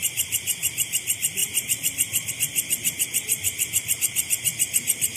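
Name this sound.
insect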